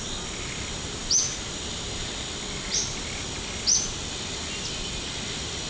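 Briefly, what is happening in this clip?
Outdoor insect drone, a steady high-pitched hum.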